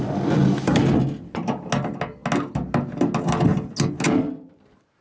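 Sheet-metal hood panels of a T-25 tractor being shut and latched: a rapid run of metallic clicks, knocks and rattles over a low steady hum, stopping abruptly about four and a half seconds in.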